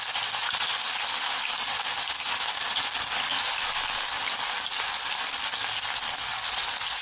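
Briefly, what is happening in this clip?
Batter-coated cauliflower florets deep-frying in hot oil in a kadhai.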